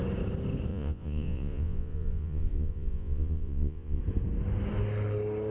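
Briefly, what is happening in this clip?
Porsche 911 flat-six engines driving up a mountain road.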